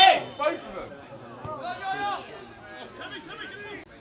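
Men's voices shouting and calling during a football match. Loud shouts open it, then quieter calls and chatter go on, and there is a brief low knock at the very start.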